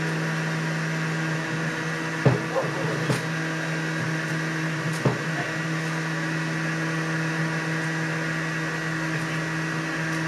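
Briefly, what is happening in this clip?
Juiceman centrifugal juicer's motor running with a steady hum.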